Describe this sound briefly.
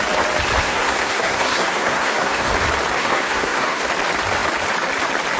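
Live audience applauding.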